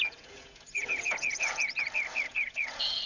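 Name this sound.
crickets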